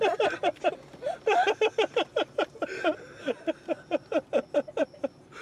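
Hearty human laughter: a long run of quick, pulsing laughs that pauses briefly about a second in and tapers off toward the end.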